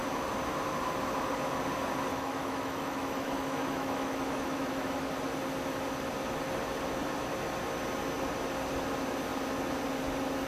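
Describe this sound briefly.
MTI RM-1 friction stir welding machine running steadily during a steel butt weld.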